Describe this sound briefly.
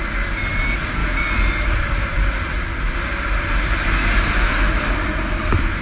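Paragliding variometer beeping in quick runs of high beeps, three runs of about five or six beeps each, the sound it makes while the glider is climbing in a thermal. Steady wind rumble on the microphone runs underneath.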